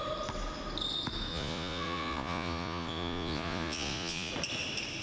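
Basketball game on a hardwood gym floor: the ball bouncing several times at uneven intervals and sneakers squeaking in short high squeals, echoing in a large gym.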